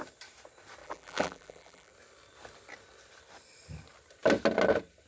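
Hands handling parts: light clicks and plastic rustling, a single knock about one and a half seconds in, then near the end a louder cluster of knocks and plastic crinkling as a flexible plastic funnel is set under a garden tractor's hydraulic oil filter.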